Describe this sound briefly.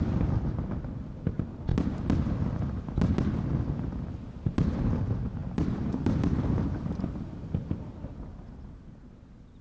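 Aerial firework shells bursting over the sea.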